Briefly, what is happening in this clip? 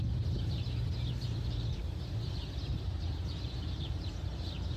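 Many small birds chirping and chattering steadily, over a low rumble of wind on the microphone with a few stronger gusts.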